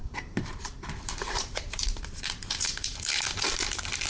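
A trading-card pack wrapper being torn open and crinkled by hand: a run of crackles and rips, busier and louder in the second half, with the sharpest rip near the end.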